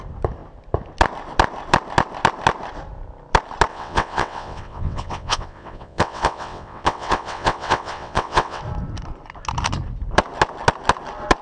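CZ 75 SP-01 9mm pistol firing close to the microphone. Fast strings of shots come several a second, broken by short pauses of about a second.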